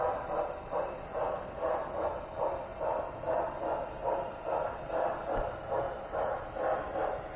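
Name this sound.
model train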